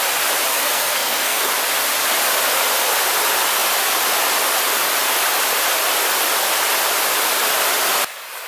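Steady rushing of a shallow stream flowing over stones, which cuts off abruptly near the end.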